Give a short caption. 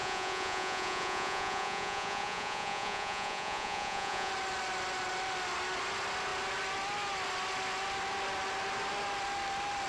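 FPV racing quadcopter's brushless motors and propellers whining, heard from the drone itself, with an airy hiss underneath.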